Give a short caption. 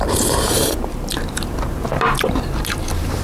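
Close-up eating sounds: a mouthful of vegetarian suki slurped in.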